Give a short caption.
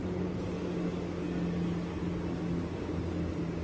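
Steady rumble of Indian Railways passenger coaches rolling past close by on the next track, wheels running on the rails, with a low steady hum underneath.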